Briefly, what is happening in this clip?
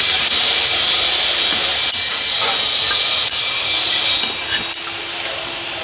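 Kitchen scissors and chopsticks clinking against ceramic plates and bowls as food is cut and served.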